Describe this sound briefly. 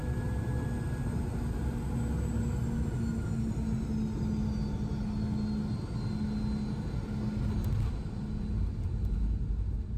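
Cabin noise of a Boeing 717-200 with its rear-mounted Rolls-Royce BR715 engines on landing: a steady rumble and a high engine whine falling in pitch as thrust comes back.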